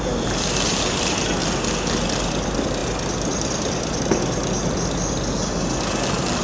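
Compressed air hissing steadily out of pumped-up plastic bottles through the PVC-tube air valves of a Strandbeest air-logic model, starting just under half a second in. This is the air flow that makes the valves switch back and forth between 'yes' and 'no'.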